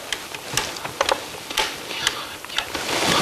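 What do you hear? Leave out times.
Buttons of a push-button desk telephone pressed one at a time to dial a long number: a slow series of separate sharp clicks.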